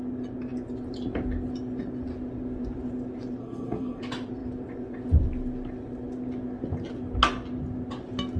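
Eating at a table: scattered clicks and taps of a fork and fingers against a plate and a sauce cup, the sharpest about seven seconds in, over a steady low hum.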